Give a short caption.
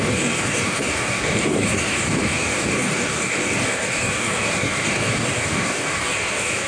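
A boat's engine running steadily on board, a constant drone and hum, with irregular low buffeting thuds now and then.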